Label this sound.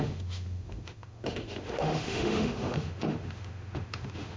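netbook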